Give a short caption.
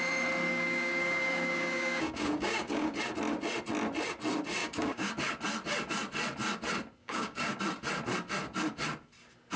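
A Powertec bandsaw runs and cuts through a wooden board.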